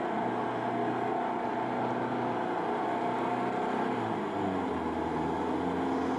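Lada Niva's engine running under load as the vehicle crawls through deep mud and water. Its pitch dips about four and a half seconds in, then holds steady again.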